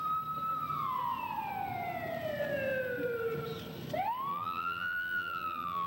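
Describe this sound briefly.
Vehicle siren in a slow wail.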